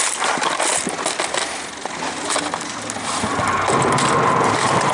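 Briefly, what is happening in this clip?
Hard plastic tackle case being handled and opened: a series of sharp clicks and knocks from its lid and latches.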